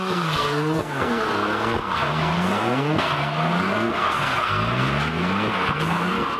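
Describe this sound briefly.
Car engine revving hard, its pitch climbing and falling again and again, with tyres squealing throughout.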